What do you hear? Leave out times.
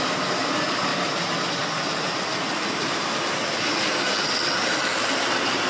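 Model railway trains running.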